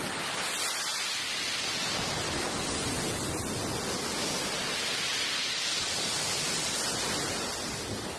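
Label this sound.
sea waves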